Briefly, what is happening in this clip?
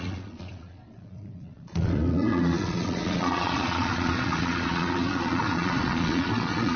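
An American Standard Afwall wall-hung toilet flushing.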